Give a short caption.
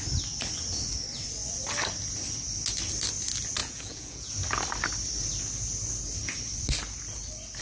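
Steady high-pitched drone of insects, with scattered sharp clicks and knocks from the pheka (Oroxylum) branches and long pods being handled. There are a few faint short calls.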